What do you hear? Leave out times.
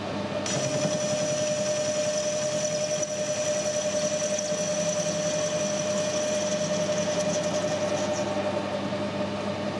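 Metal lathe running, its spindle turning a chuck-held steel workpiece with a steady hum and whine.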